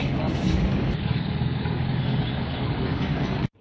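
Street traffic: vehicle engines running close by, with voices of passers-by mixed in. It cuts off suddenly near the end to a much quieter background.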